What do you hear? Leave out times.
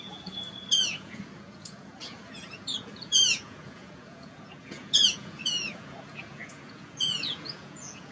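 Songbirds chirping.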